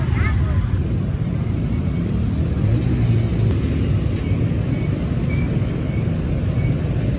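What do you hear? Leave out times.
Busy street ambience with a steady rumble of road traffic from passing cars and motorbikes, and scattered voices of people nearby.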